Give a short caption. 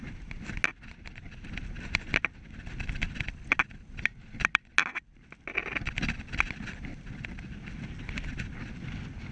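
Bicycle riding noise: steady low tyre rumble and wind on the microphone.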